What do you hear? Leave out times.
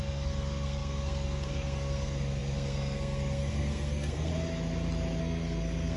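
An engine running steadily.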